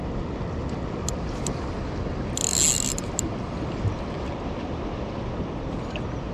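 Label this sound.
fishing reel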